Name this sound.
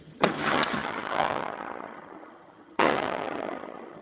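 rifle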